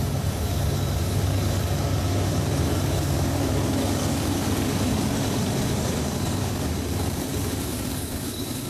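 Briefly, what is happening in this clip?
Norfolk Southern diesel-electric freight locomotives, among them a GE AC44C6M, working hard under load up a steep grade.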